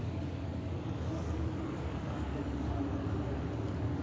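Steady city street traffic noise, a low rumble of vehicles.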